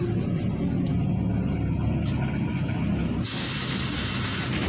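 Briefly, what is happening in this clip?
Interior of a LiAZ 5292.67 city bus slowing to a stop, its YaMZ-53624 natural-gas engine running with a low hum and a few falling whines as it winds down.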